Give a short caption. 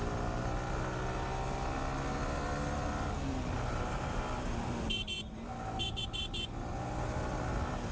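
Sport motorcycle engine running under way, its pitch rising and falling with the throttle over road and wind noise.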